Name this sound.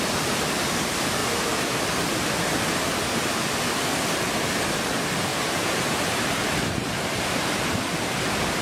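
waterfall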